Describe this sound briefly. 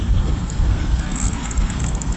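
Wind buffeting a body-worn camera's microphone at the water's edge, a steady low rumble over a wash of lapping, rippling water, with scattered small clicks.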